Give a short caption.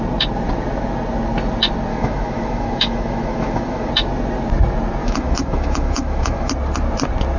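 Clicks of buttons and switches in a Hongqi LS7's cabin.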